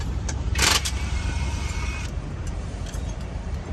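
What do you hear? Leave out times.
Metal hand tools clinking now and then over a steady low rumble.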